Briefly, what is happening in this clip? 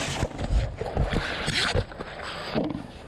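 Canvas fire hose being hauled by hand while walking over dry pine needles and stones: irregular scuffs, crunching steps and knocks.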